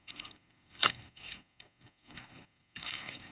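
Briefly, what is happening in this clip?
Gritty scraping and crunching of gravelly clay being dug at to free a crystal, with small stones clicking. A few separate clicks come first.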